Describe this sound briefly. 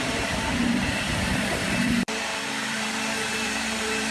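Steady workshop machinery noise with a low hum that swells and fades unevenly.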